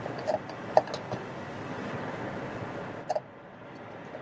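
Shredded carrots and broccoli being stirred in a wok with a spatula: a soft steady hiss with a few light taps of the spatula against the pan. The hiss drops away about three seconds in.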